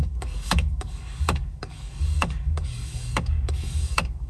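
Plastic squeegee being pressed and dragged over a wet protective film on a car's touchscreen: a run of short, sharp clicks about once a second, over a low rubbing rumble.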